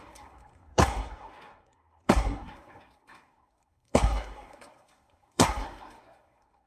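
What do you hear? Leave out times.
Six shots from a Heizer Defense PKO-45 .45 ACP pocket pistol, emptying its five-round magazine plus the chambered round.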